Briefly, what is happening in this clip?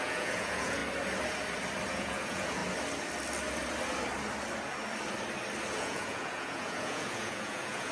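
Dyson Ball Animal 2 upright vacuum cleaner running steadily while pushed across a wood floor: a constant rushing noise with a faint steady tone, swelling slightly as it moves back and forth.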